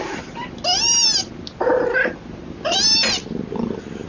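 A 17-day-old kitten fussing: two loud, high-pitched cries about two seconds apart, with fainter mews between them.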